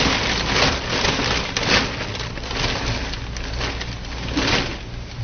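Plastic contractor trash bag and the clothes inside it rustling and crinkling as gloved hands dig through them, busiest over the first two seconds and then quieter and more scattered.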